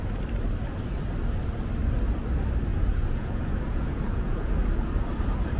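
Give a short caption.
Steady rumble of city street traffic passing by.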